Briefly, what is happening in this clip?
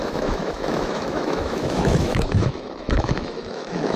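Wind buffeting and rubbing on a chest-mounted GoPro's microphone during a horseback ride, a rough steady rumble, with a few sharp knocks.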